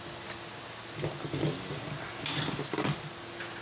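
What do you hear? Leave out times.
A handful of light clicks and knocks.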